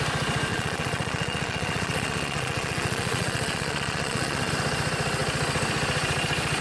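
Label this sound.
scooter engine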